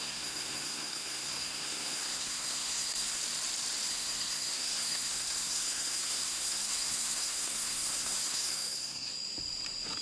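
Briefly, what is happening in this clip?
Insects chirring steadily at a high pitch throughout.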